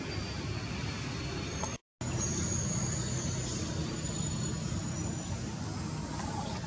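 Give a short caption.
Steady low rumble of outdoor background noise.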